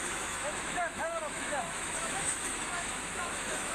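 Men shouting short, urgent calls to one another over a steady rushing background noise, the commotion of a hurried rescue in a street.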